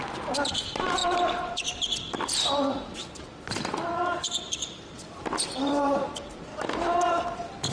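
Tennis rally on an indoor hard court with no crowd: sharp racket strikes and ball bounces, a high squeak of a shoe on the court, and short vocal grunts from the players as they hit.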